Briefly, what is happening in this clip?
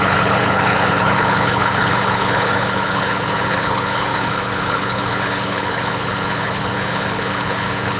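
Roots blower driven by a motor salvaged from a pool pump, running steadily.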